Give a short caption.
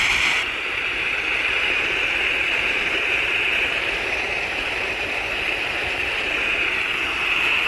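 Low-pressure soft-wash spray of soap-and-detergent cleaning solution hissing steadily against vinyl siding as it is applied to break down algae.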